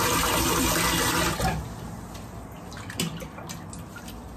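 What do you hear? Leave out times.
Hands swish and rub soaked glutinous rice in water in a glass bowl, rinsing the starch off.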